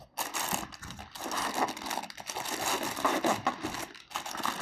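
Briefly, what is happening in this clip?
Cardboard box and styrofoam packing scraping and rubbing in irregular bursts as a packed speaker set is slid out of its box.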